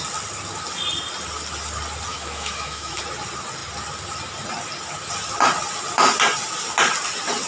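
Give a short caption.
Chopped onions sizzling in hot oil in a kadai as they are sautéed towards light brown.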